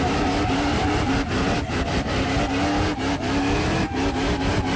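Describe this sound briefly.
A 1980s GM G-body coupe doing a burnout: the engine revs hard while the spinning rear tire squeals.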